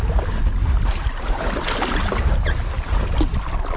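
Wind buffeting the microphone in a heavy low rumble, with choppy lake water lapping and splashing against an inflatable packraft.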